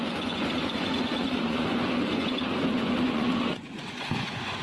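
Diesel engine of a concrete lift mixer machine running steadily under load. About three and a half seconds in, it cuts off abruptly to quieter site noise.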